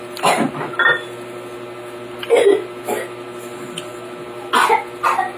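A woman's short throat sounds, caught from the chilies in her food, coming in three quick pairs about two seconds apart.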